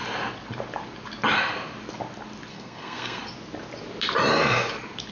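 Close-miked mouth sounds of people eating and drinking: a few soft breathy noises about every second and a half, and a louder one about four seconds in.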